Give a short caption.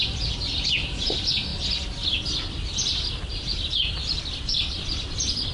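Small birds chirping rapidly and without a break, with domestic fowl calling over them.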